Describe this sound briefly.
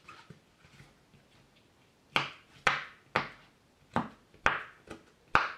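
Bubbles of a homemade honeycomb-shaped pop-it fidget toy being pressed in with the fingers, one after another.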